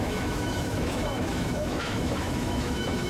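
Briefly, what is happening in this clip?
Steam train under way, heard from the car just behind the tender of a Pennsylvania Railroad B4 0-6-0 steam locomotive: a steady rumble and clatter of wheels on the rails.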